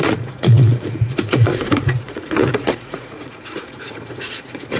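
Plastic shrink wrap crackling and tearing as it is pulled off a cardboard box, in quick irregular crackles for the first few seconds, then quieter rustling as the cardboard flaps are opened.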